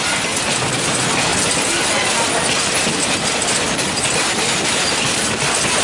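Steady, loud running noise of a moving vehicle heard from on board, an even rush with faint clatter.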